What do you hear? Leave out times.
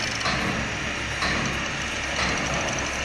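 An engine running steadily.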